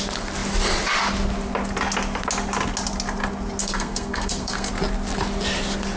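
Light knocks and clatter of a propane hose and its fittings being handled and pulled out from under a table. Under them runs a steady low hum that stops near the end.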